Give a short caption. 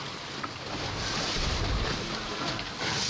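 Open-sea noise aboard a small fishing boat: water washing against the hull and wind buffeting the microphone.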